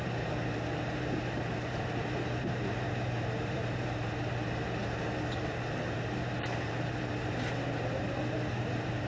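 Steady low room hum with a faint clicking sound about two seconds in and again about six seconds in.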